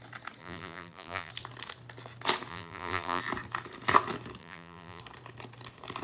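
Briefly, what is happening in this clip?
Foil wrapper of a Panini Chronicles basketball card pack being torn open and crinkled by hand.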